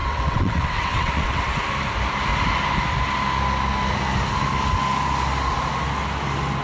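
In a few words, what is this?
wind, train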